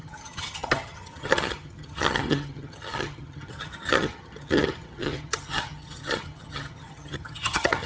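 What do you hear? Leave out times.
Cone-shaped ice cubes being bitten and chewed close to the microphone: a continuous run of sharp, irregular crunches and cracks.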